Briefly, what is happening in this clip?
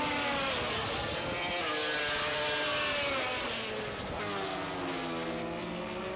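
Racing motorcycle engines passing at speed, their pitch climbing and dropping several times as the bikes rev through the gears.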